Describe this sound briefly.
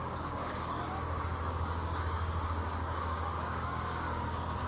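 A large flock of colony-housed laying hens clucking and chattering together, many overlapping calls, over a steady low machinery hum.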